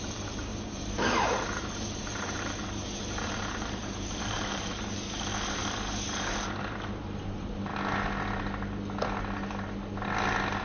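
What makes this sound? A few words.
spray can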